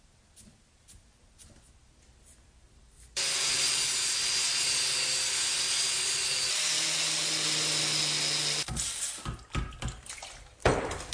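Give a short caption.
An angle grinder grinds the steel head of a hatchet clamped in a vise.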